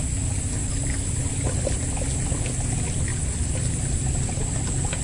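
Steady low rumble of outdoor background noise with a faint hiss and a few soft ticks; no single event stands out.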